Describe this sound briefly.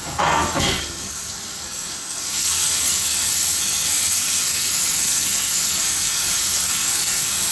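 A metal wok knocking and clattering a few times.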